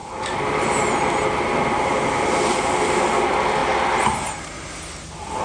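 Electric drive of a bolt friction test bench turning the machine socket to tighten a test bolt, a steady whir of motor and gearing. It eases off about four seconds in and starts again about a second later.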